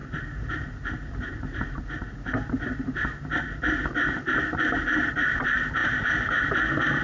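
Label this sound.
miniature train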